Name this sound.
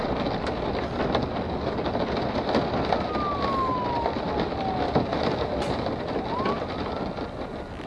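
siren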